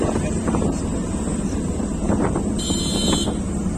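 Steady low rumble of wind buffeting the microphone while moving. A short high-pitched beep sounds about three seconds in.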